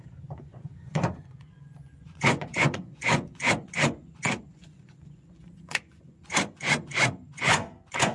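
A run of short, sharp strokes, about two a second, from hand work on a diesel engine around its fuel filter, over a low steady hum. The strokes start about two and a half seconds in.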